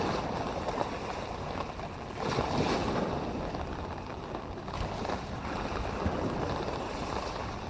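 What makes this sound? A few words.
ocean waves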